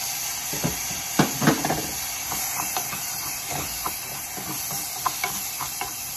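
Long-grain rice and diced red bell pepper sizzling in hot oil in a saucepan, a steady hiss, while a wooden spoon stirs them, scraping and knocking against the pan. The loudest knocks come in a cluster about a second in.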